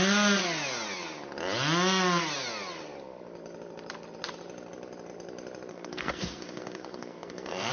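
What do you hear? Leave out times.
Petrol chainsaw revving in about seven short bursts as it cuts small trees. Each burst rises and falls in pitch, and the saw drops back to a lower idle in between.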